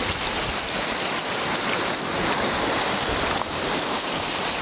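Small lake waves washing over a gravel shore, with wind on the microphone: a steady rush of noise.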